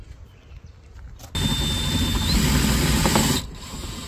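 Cordless drill/driver driving a metal roofing screw through a clamp into ribbed sheet-metal siding. It runs for about two seconds, starting about one and a half seconds in. Its high whine steps up in pitch partway through, then it stops suddenly.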